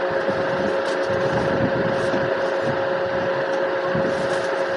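Steady machine hum with a constant whining tone, and faint light rustles of cardboard packaging being handled.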